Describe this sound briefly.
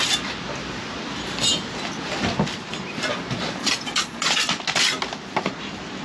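Steel bricklaying trowel clinking and tapping on bricks and scraping mortar as facing bricks are laid: many sharp taps throughout.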